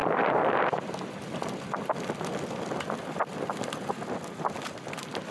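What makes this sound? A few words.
bicycle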